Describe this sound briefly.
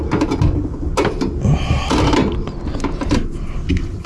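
Hands fitting a new contactor back into an HVAC control panel and pushing wire terminals onto it: irregular clicks, taps and rustling of wires and metal.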